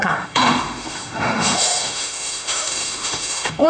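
Fenugreek seeds dry-roasting in a steel pan, being stirred so they scrape and rattle on the metal with a light sizzle. It starts suddenly about half a second in.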